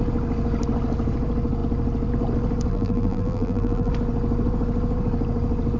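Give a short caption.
Boat motor running at a steady speed, an even drone with a constant low hum.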